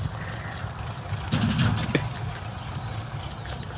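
Low, steady rumble of a distant tractor engine running, swelling slightly about one and a half seconds in.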